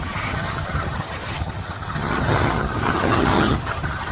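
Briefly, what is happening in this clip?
Wind rumbling on the microphone and skis hissing over packed snow on a downhill run.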